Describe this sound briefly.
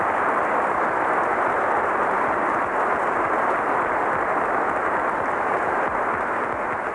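Audience applauding: many people clapping together in a dense, steady round of applause.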